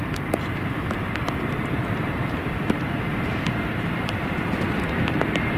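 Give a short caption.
Antonov An-124's four D-18T turbofans running at high power, a steady jet noise with a faint whine that grows gradually louder as the aircraft comes nearer. A few sharp clicks are scattered over it.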